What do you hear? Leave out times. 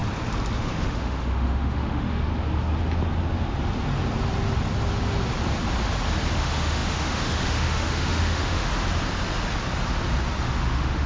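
Steady wash of rain and wet-street noise.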